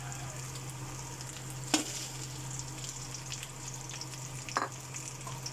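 Bagoong shrimp paste and fried pork pieces sizzling in hot oil in a metal wok while a metal spatula stirs them, at the stage where the pork goes into the sautéed shrimp paste. Two sharp knocks stand out, about two seconds in and near five seconds.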